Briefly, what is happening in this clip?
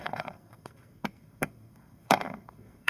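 Clicks and knocks of plastic toy figurines being handled and set onto a small plastic toy toilet, with some rustling between them.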